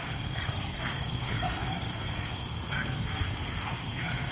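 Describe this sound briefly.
A pack of beagles baying faintly in the distance while running a rabbit.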